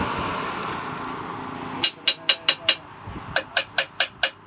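Quick metal-on-metal taps with a short ring, about five a second, in two runs of four or five, from a tool working the nut on a Honda XRM125 motorcycle's steering stem while the steering-head ball-race bearings are refitted. A fading rush of noise comes before the taps, over the first two seconds.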